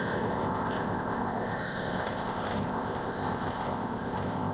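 Immersion blender motor running steadily as it purees a pot of cooked cranberries and barbecue sauce into a smooth sauce.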